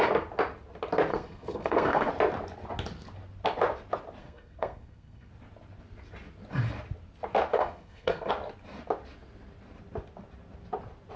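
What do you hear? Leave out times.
Dog working a Trixie Dog Activity Chess plastic treat puzzle: irregular bursts of nosing and sniffing.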